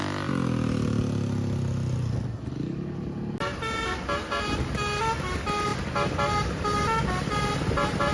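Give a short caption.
Basuri telolet horn on a Tunggal Jaya 'Kids Panda' tour bus playing.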